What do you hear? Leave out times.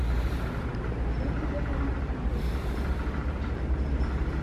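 Steady low rumble of a large store's indoor ambience, with faint, indistinct voices in the background.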